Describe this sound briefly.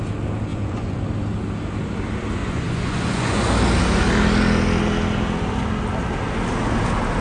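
Road traffic.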